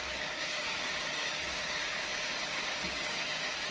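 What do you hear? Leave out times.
Band sawmill running steadily, with the saw's hiss and whine carrying on throughout.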